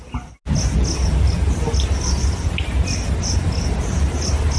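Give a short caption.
Crickets chirping.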